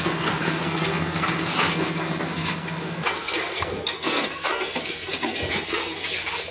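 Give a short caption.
Caterpillar crawler bulldozer at work: its diesel engine runs with a steady drone while the steel tracks clank and the blade scrapes through rubble.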